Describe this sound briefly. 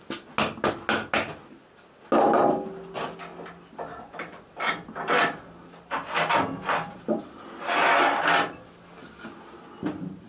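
A thick oak blank and the parts of a stopped wood lathe being handled.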